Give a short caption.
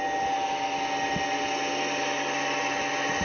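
Tormach PCNC 1100 CNC mill used as a lathe: the spindle spins a chucked workpiece against a fixed high-speed-steel tool, running with a steady machine hum.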